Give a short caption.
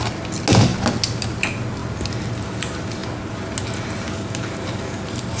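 Metal tongs and a long kitchen knife clicking and knocking against a plastic chopping board as a roast pork joint with crackling is handled and cut.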